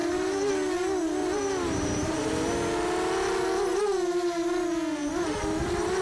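A 250-size quadcopter's brushless motors and propellers whining in flight, heard close up from a camera mounted on the quad. Several close tones rise and dip together as the throttle changes, with a low rumble underneath about one and a half seconds in.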